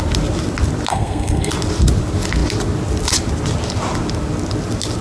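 Sticker packet being carefully peeled apart by hand: faint crinkles and scattered small ticks of the wrapper, sharpest about a second in and again past three seconds.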